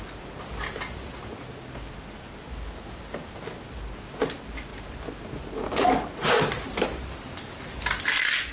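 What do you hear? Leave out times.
A cardboard box being handled and opened with a snap-off box cutter: scattered clicks, scrapes and rustles of cardboard and tape.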